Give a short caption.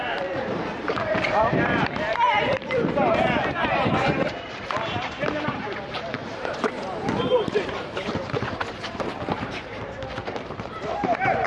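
A basketball game on an outdoor concrete court: the ball bouncing repeatedly and players' feet on the court, with players' voices calling out at intervals.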